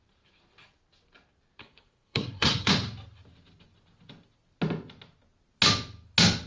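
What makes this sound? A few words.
drill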